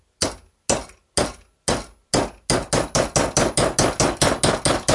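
Small hammer striking a thick 3D-printed ABS test tower clamped in a bench vise: about twenty sharp knocks, first about two a second, then quicker at about four a second. The printed part holds and does not break.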